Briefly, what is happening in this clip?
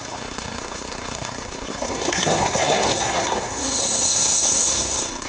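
Scuba regulator breathing heard underwater.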